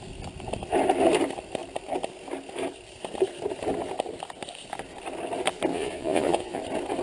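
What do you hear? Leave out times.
Mountain bike riding over rough ground.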